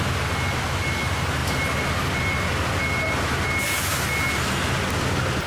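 Large diesel coach bus running at low speed while its warning beeper sounds a steady high beep about every half second as it manoeuvres. A short sharp hiss of air comes about three seconds in.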